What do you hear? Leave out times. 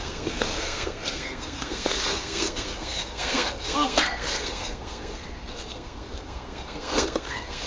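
Sleeping bag being stuffed into its stuff sack: fabric rubbing and rustling in irregular scrapes.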